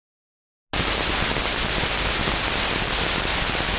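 Dead silence for about the first second, then a steady hiss of recording noise from a low-quality camera microphone cuts in suddenly, with a thin high whine running along it.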